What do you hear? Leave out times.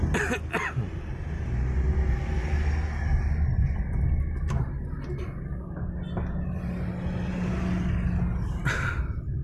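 Steady low road and engine rumble inside a Daihatsu Xenia's cabin as it drives on a smooth road, with a few short knocks.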